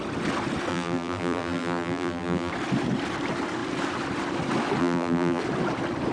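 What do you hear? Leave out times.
A boat's motor running steadily at the water, with wind buffeting the microphone and water splashing and lapping at the surface.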